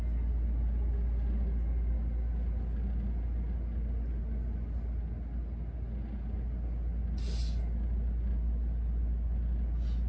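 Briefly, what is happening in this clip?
Interior running sound of an E217-series electric train's Green Car slowing into a station.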